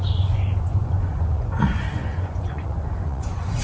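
Light handling of an engine oil dipstick and a shop rag over a steady low hum: a short squeak at the start, a light knock about two seconds in, and rag rustling near the end as the dipstick is wiped.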